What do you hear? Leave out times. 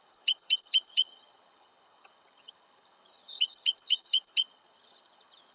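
European goldfinch calling.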